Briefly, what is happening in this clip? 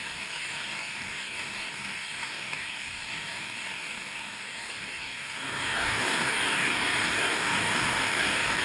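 Fast cave stream rushing over rock.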